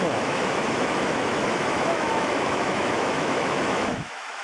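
Rushing whitewater of river rapids, a steady dense noise that drops suddenly to a quieter level about four seconds in.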